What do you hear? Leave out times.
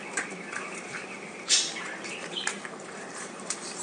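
Small dog licking and mouthing a banana, with wet smacking clicks.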